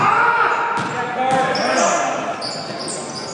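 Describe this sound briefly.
Basketball game on a hardwood gym floor: a basketball bouncing as it is dribbled.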